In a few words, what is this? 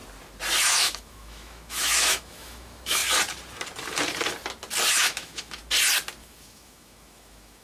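wiping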